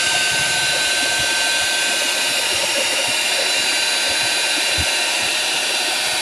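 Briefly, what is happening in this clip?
Handheld heat tool running steadily: a constant hiss of blown air with a thin motor whine, drying wet paint on paper.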